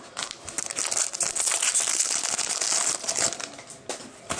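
A trading-card pack wrapper being torn open and crinkled: a dense run of crackling and tearing for about three seconds, then a few softer rustles near the end.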